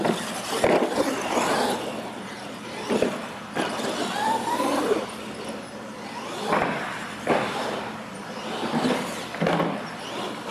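Radio-controlled monster trucks running across a smooth concrete floor and ramps: motor whine that rises in pitch about four seconds in, tyres scrubbing, and a series of sharp knocks and clatters from landings and hits.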